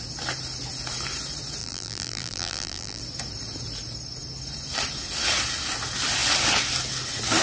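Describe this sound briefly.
Rice stalks and leaves rustling as upland rice heads are cut by hand with small scissors and gathered into a bundle, with scattered faint snips and crackles.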